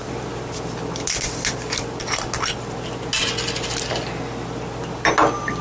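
Scattered clicks, clinks and knocks of a glass soju bottle and a small brass shot cup being handled as a fresh bottle is poured, with a short ring near the end.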